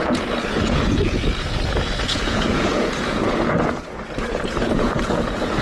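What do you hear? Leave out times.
Mountain bike riding fast over dry dirt singletrack: tyres rolling and crunching over dirt and roots, with frequent rattles and knocks from the bike and wind buffeting the microphone.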